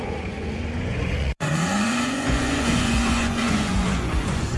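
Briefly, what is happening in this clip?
Off-road 4x4 engines revving on a dry dirt track: the engine pitch climbs, holds.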